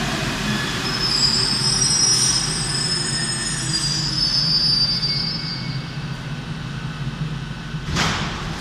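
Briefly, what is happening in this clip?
A rubber-tyred Paris Métro Line 14 train pulls into the station, growing louder as it comes in, and brakes with its whine falling in pitch.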